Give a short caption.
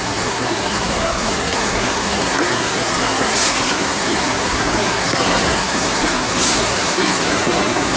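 Shallow river running fast over rocks and riffles.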